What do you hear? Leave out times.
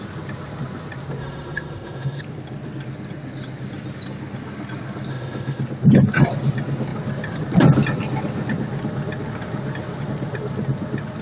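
Inside a car driving slowly through wet, flooded streets: a steady low engine and road hum, broken by about a dozen irregular sharp knocks and bumps.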